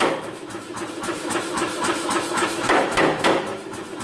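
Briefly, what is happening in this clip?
Power hammer running with a steady, rhythmic drone between blows.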